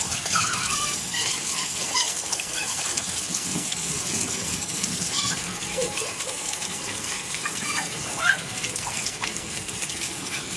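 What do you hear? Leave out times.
Steady rain falling on a hard tiled rooftop.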